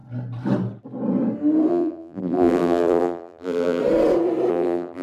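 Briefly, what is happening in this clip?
Polar bear roaring.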